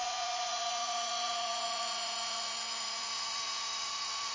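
Electric motor of a Benner Nawman DBR-25WH portable rebar bender running under load as it bends a #8 rebar. It gives a steady high whine whose pitch sags slightly as the bar is forced round the rollers.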